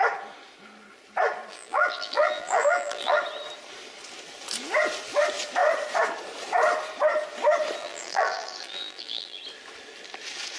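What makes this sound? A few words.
dog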